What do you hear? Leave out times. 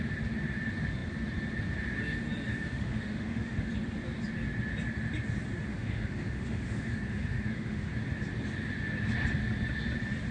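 Steady rumble of a Hikari Shinkansen heard from inside the passenger car while it runs along the line.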